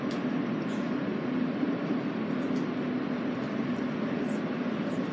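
R160A subway car standing with its doors open, its onboard equipment giving a steady, even hum, with a few faint ticks over it.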